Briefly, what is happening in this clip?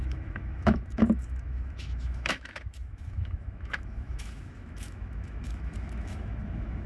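Plastic drying trays knocking as they are handled: a few sharp, separate clacks.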